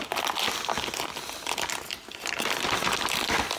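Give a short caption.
A plastic mailing envelope being torn open and crinkled by hand as the wrapped contents are pulled out. It gives irregular bursts of crackling and rustling.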